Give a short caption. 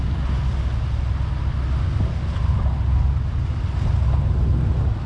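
Wind buffeting the action camera's microphone in a steady low rumble, over the wash of open water.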